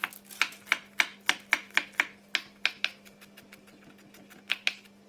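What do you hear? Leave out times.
A sharp chef's knife chopping garlic on a wooden cutting board.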